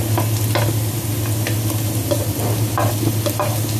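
Black slotted spoon clacking and scraping against a plate and a nonstick wok as shredded cabbage and green capsicum are tipped in, in irregular sharp taps about every half second to second, over vegetables sizzling lightly in oil and a steady low hum.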